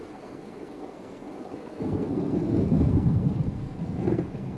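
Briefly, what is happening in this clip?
Steady rain falling.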